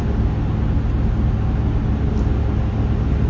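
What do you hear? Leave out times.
Steady road and engine noise heard from inside the cabin of a moving vehicle: an even low rumble with a faint hum.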